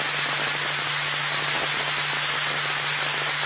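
Police scanner radio hiss: steady static from an open channel with a low hum under it. It cuts out briefly near the end, then the hiss comes back without the hum.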